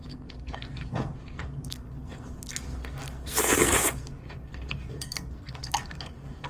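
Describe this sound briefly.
A person slurping instant ramyeon noodles from a bowl.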